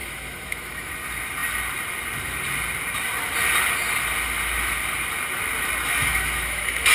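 Steady low rumble and hiss of background noise in a large, echoing hall. It swells around the middle and again briefly near the end.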